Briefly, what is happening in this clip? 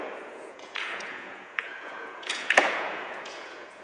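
Billiard balls clacking on nearby tables in a large hall: about a dozen sharp knocks at irregular intervals, each with a short echo. Faint voices underneath.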